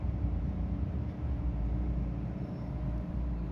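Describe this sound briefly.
An MTR M-Train electric multiple unit running with a steady low rumble and motor hum as it slows alongside the platform.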